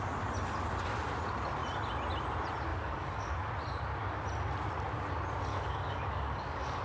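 Steady outdoor background of a low rumble and an even hiss, with faint bird chirps high above it.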